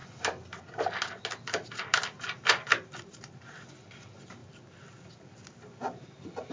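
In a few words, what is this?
tool handling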